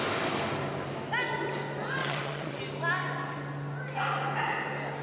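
A loud thud as a Doberman comes down an agility contact plank, followed by the handler's short, rising calls to the dog, repeated about five times, over a steady low hum.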